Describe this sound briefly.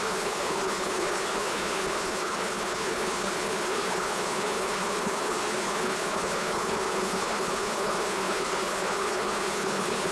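A swarm of honey bees buzzing steadily in the air as they move into a hive.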